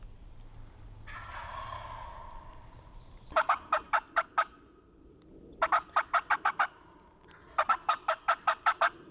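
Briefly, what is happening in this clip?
Turkey calling.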